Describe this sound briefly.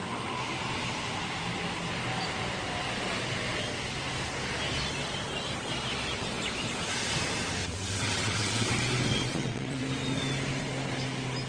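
Double-deck Sydney electric suburban train moving through the station.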